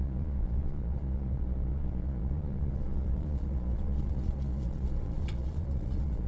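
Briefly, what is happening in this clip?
Ship's machinery running: a steady, unchanging low rumble with a deep hum, heard on the open deck.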